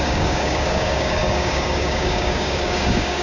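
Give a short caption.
Caterpillar 289D compact track loader's diesel engine running steadily at working speed. Its auxiliary hydraulics drive a Power Box Rake, whose rotor is churning and throwing dirt and gravel as the loader tracks along.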